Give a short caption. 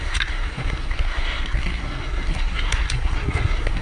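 Mountain bike riding over a dirt and gravel trail: a steady rumble of wind and vibration on the bike-borne camera's microphone, with scattered clicks and rattles from the bike and the stones under the tyres.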